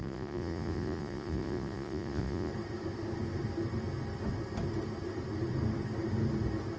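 Enclosed 3D printer running at high speed on the final layers of a print: a steady mechanical hum of its fans and motors.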